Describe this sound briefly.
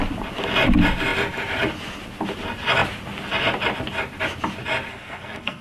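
Wood lathe running with a low hum while a turning chisel cuts a spinning wooden blank, a steady dense hiss of shaving.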